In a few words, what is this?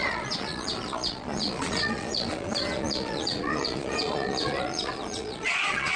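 chickens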